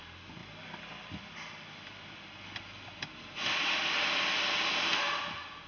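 Windshield washer spraying fluid onto the glass: a loud, even hiss that starts a little past the middle and cuts off near the end. Under it runs the low, steady hum of the 1.8-litre four-cylinder engine idling, with a few light clicks before the spray.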